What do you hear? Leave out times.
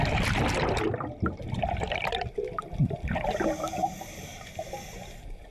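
Scuba diver breathing through a regulator underwater.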